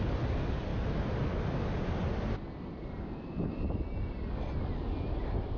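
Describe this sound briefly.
Wind buffeting the microphone over breaking ocean surf.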